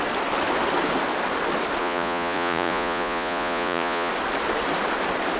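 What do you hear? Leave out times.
Shallow, fast river running over rocks and small rapids: a steady, even rush of water.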